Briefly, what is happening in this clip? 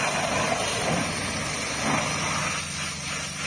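Pressure washer running steadily, its high-pressure water jet hissing against a pickup truck's wheels and bodywork, the hiss swelling and fading as the wand moves.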